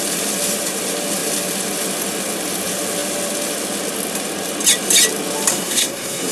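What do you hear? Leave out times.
Mian chang (flour-and-tapioca noodle rolls) sizzling as they stir-fry in a stainless steel wok, with a steady frying hiss.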